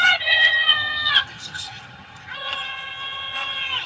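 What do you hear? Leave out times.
A woman wailing in loud, high-pitched, drawn-out cries: several short wails early on.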